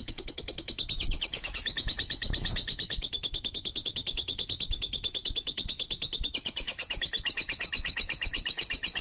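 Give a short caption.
Lovebird's ngekek: a long, unbroken, harsh rapid chatter.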